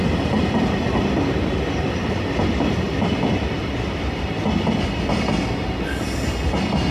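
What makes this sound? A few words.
freight train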